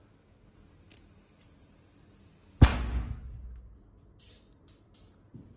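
A large latex balloon bursting with a single loud bang about two and a half seconds in, spraying its white filling; a few short soft splats follow as the spatter lands.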